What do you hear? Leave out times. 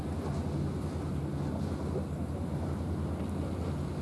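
Steady low outdoor rumble with a faint hum in it and no distinct events.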